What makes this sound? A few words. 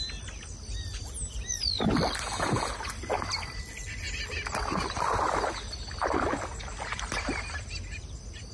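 birds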